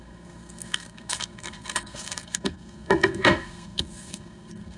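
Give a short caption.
Trading card pack being handled and torn open: scattered crinkles and small clicks of the wrapper and the cards, in bursts.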